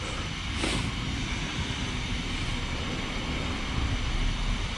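12S-converted Losi DB XL-E, a large 1/5-scale electric RC buggy, running around a yard: a steady noise of its brushless drivetrain and tyres, with a brief louder rush about a second in.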